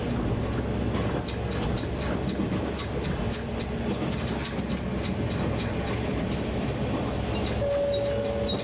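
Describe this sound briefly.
Diesel railcar running along the track, heard from the driver's cab: a steady rumble of engine and wheels.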